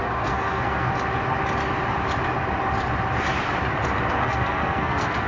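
GE CM20EMP (CC206) diesel-electric locomotive running steadily as it slowly shunts a passenger train, a constant rumble with a steady hum, with scattered light clicks over it.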